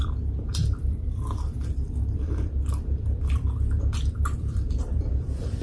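A person chewing a mouthful of food, with wet mouth clicks and smacks at irregular intervals over a steady low hum.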